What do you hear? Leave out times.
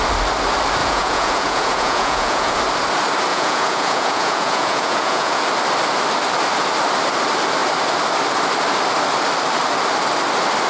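Torrential rain pouring down in a steady, loud hiss.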